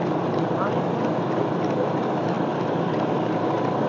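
Steady low hum of a vehicle engine running at an even, slow pace, mixed with wind and road noise.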